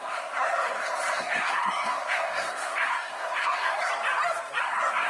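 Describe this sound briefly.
A pack of hunting dogs yelping and barking together, many short high calls overlapping without a break.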